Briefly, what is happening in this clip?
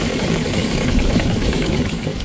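Sewing machine running at speed, stitching a seam through fabric with a fast, even clatter.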